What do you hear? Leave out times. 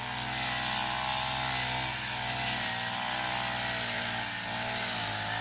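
Petrol brush cutter's small engine running continuously while cutting long grass and weeds.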